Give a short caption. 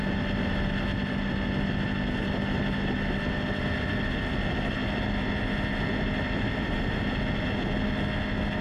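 Suzuki Hayabusa GSX1300R's inline-four engine running at a steady highway cruise, holding one engine speed with no revving, with wind rushing over the microphone.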